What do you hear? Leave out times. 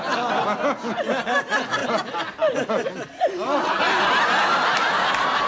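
A studio audience laughing, with many voices overlapping.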